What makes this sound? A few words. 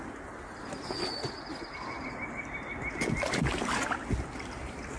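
river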